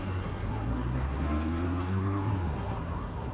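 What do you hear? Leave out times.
Motorcycle engine accelerating.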